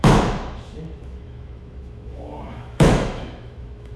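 Two punches landing on a handheld impact pad, about three seconds apart: each a sharp, loud smack that rings briefly in the hall.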